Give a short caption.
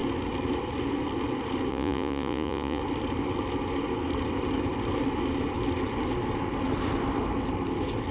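Steady rushing wind and road noise from riding a bicycle.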